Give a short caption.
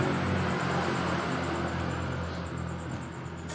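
Suzuki Crystal motorcycle engine running with its clutch cover off, a steady low hum that gradually fades. The kick starter is engaging again after the clutch pressure plate and its ring were refitted in the right order.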